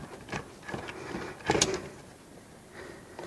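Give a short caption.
Small hand screwdriver driving screws into a radio transmitter's plastic gimbal mount: irregular light clicks, ticks and scrapes of metal on plastic, with a few sharper knocks.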